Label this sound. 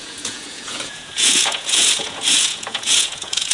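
broom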